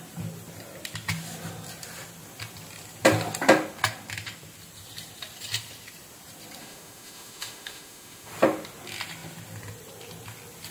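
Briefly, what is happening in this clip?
Irregular clicks, taps and scrapes of a white plastic thermostat power converter module and a screwdriver being handled.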